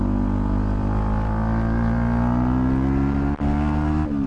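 Yamaha YZF-R125's single-cylinder four-stroke engine running under way, its revs climbing slowly, dipping briefly about three and a half seconds in, then dropping in pitch a little after four seconds.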